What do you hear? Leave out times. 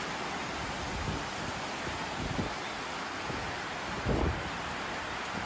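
Heavy hail and rain pouring down in a steady, dense hiss during a hailstorm.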